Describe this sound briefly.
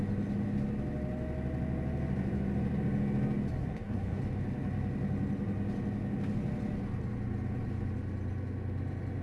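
Mercedes-Benz Citaro city bus idling while stationary: a steady low engine hum whose note shifts slightly a few times.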